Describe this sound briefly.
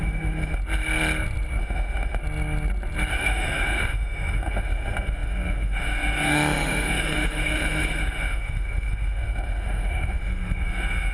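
Volkswagen Golf R's turbocharged four-cylinder running through a Borla exhaust under hard driving.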